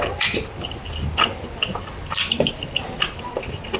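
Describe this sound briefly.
Close-up mouth sounds of eating momo dumplings: wet chewing with intermittent lip smacks and short sharp clicks.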